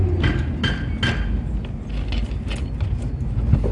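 Light metallic clinks and jangling: three sharp strikes with a short ring in the first second and a half, then fainter clinks, over a low steady rumble.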